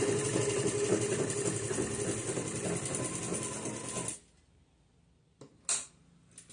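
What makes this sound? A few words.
sewing machine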